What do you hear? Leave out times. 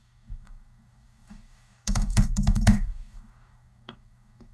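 Computer keyboard typing.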